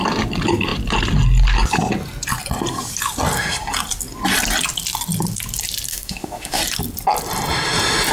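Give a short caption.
Close-miked eating sounds: wet chewing and mouth clicks while eating spicy stir-fried Buldak noodles.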